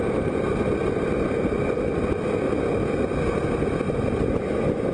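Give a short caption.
Motorcycle engine running at road speed, steady and loud, under a heavy rush of wind over the microphone.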